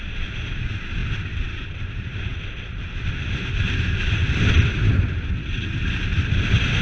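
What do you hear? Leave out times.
Wind buffeting a handlebar-mounted camera's microphone over the low rumble of mountain bike tyres rolling along a grass and dirt track.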